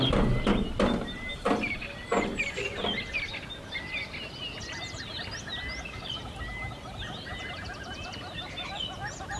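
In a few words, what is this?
birds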